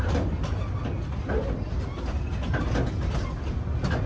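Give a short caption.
Riding on a steam-hauled narrow-gauge park train: the cars run with a steady low rumble and the wheels clack over the rail joints.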